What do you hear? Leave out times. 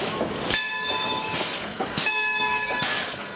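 Passenger coaches of a steam train rolling slowly past on jointed track.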